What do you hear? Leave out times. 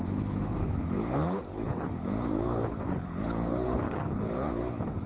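A motocross bike's engine, heard from the rider's own helmet, revving hard through the race: its pitch rises and falls over and over as it accelerates and backs off over the jumps and turns.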